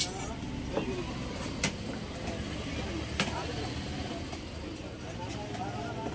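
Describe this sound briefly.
Large fish-cutting knife working a fillet on a wooden chopping block, with a few sharp knocks of the blade on the wood, over a steady low rumble and voices in the background.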